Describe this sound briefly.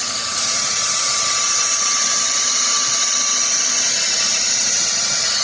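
Sculpfun S30 Pro diode laser engraver running a job on plywood.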